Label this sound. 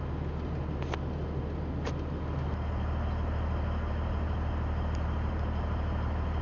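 truck engine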